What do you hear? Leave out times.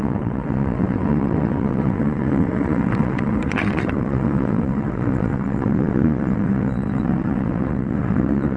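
Motorcycles running at low speed.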